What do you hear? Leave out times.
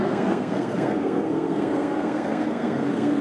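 Engines of several Super Pro race trucks running hard on a short oval, a loud steady drone whose pitch drifts slightly up and down as the trucks go around.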